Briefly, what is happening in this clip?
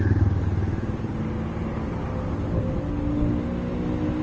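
Road traffic on a wide city road.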